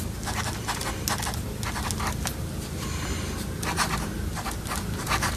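Rose gold acrylic ink pen writing by hand on a small lined notepad: faint, quick, irregular scratching strokes of the pen tip on paper as letters are formed.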